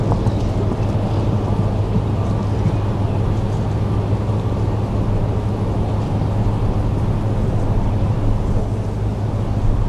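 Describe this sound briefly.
Steady outdoor background noise with a constant low hum.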